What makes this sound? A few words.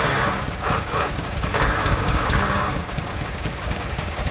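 diesel engine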